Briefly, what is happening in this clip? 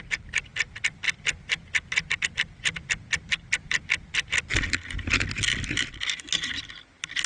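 Underwater sound picked up by a GoPro in its waterproof housing about 200 feet down.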